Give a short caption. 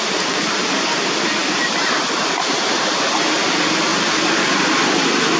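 Steady, even rushing background noise.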